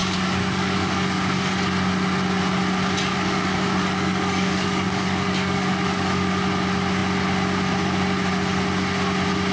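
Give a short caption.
Heavy diesel construction machinery running steadily at a constant engine speed.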